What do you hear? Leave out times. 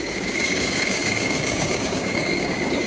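Live steam garden-gauge locomotive running along the track with a steady hiss of steam and a few faint clicks.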